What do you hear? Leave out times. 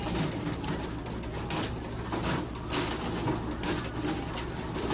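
Fishing boat's engine running with a steady low drone, under repeated sharp slaps and thuds as tuna are flung out of the sea onto the deck.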